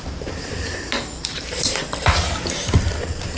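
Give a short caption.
Close-miked eating: plastic spoons and forks clicking and scraping on a metal tray and a small glass bowl, with wet mouth sounds of chewing fried flat rice noodles. The clicks come irregularly, a few of them sharper and louder.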